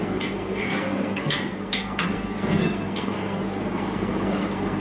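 A metal spoon clinking and scraping against a plate of katsu curry and rice while eating, as scattered short clinks over a steady low hum.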